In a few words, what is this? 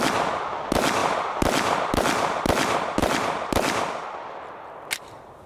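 handgun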